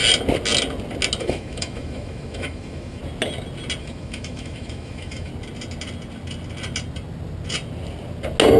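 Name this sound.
ratchet spanner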